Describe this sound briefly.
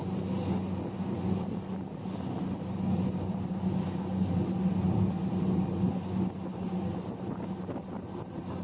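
Motorboat engine running steadily at speed, with wind buffeting the microphone.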